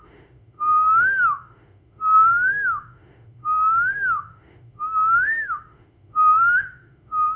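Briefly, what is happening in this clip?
A person whistling an imitation of the Asian koel's call.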